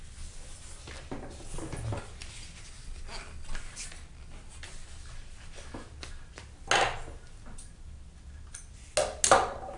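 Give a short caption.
Consew 206RB-5 walking-foot industrial sewing machine sewing slowly.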